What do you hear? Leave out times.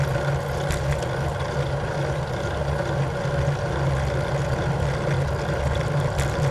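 Steady rumbling wind and road noise on a bicycle-mounted camera while riding, with a few faint clicks.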